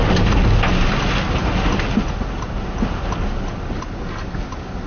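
Car cabin noise of a car slowing in snow: a rushing rumble of tyres and wind, loudest at first, fades as the speed drops. From about two and a half seconds in, a faint regular ticking joins it.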